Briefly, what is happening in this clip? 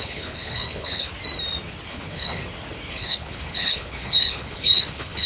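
Day-old quail chicks peeping in a brooder.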